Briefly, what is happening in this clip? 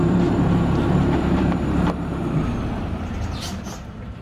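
Large engine idling steadily.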